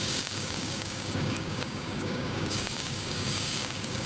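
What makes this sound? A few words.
frying food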